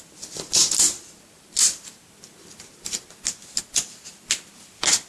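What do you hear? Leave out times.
Fingers pressing and smoothing adhesive tape along folded paper strips on a wooden tabletop.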